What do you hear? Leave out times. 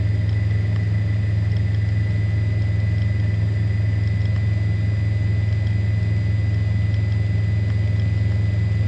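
Helicopter engine running at a steady drone, a low hum with a constant thin high-pitched whine above it.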